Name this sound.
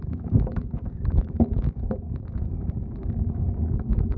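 wind noise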